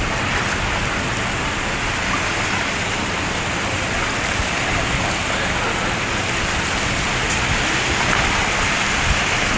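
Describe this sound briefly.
Steady, even hiss of outdoor ambience, rain-like, over a flooded street.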